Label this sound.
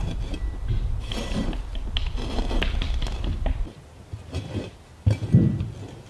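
handling noise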